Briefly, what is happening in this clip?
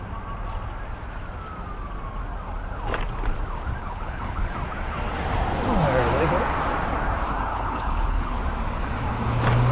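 A siren wailing, its pitch sliding up and down, over steady road traffic.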